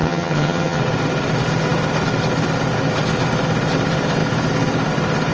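Vehicle engine idling steadily, a constant low hum with a thin steady whine over it.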